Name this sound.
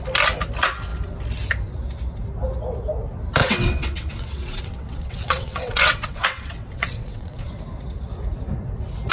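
air rifle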